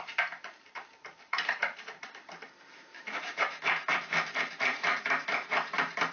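Screwdriver scraping paint off a painted metal light fitting to bare the metal for an earth connection. A few separate scrapes at first, then quick, steady back-and-forth strokes from about halfway in.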